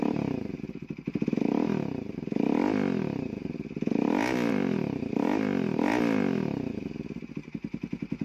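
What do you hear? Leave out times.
Kawasaki NS200's single-cylinder engine revved repeatedly through an SC Project slip-on exhaust, about seven quick blips of the throttle.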